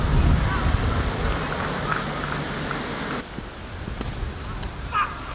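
Wind buffeting the microphone: a heavy rumble that eases off about three and a half seconds in, leaving a softer hiss, with faint distant voices.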